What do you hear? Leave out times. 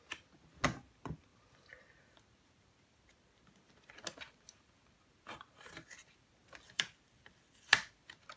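Light clicks and taps of a plastic stamp-positioning platform and stamp being handled: the hinged clear stamp plate lowered and lifted, and the stamp inked and pressed onto card.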